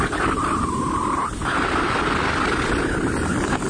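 Wind buffeting the microphone over the open sea, a heavy steady rumble, with a steady mid-pitched hum beneath it that shifts higher about one and a half seconds in.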